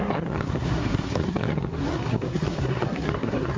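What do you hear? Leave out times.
Hexo+ camera drone's motors and propellers buzzing steadily, the pitch wavering up and down as it flies and follows.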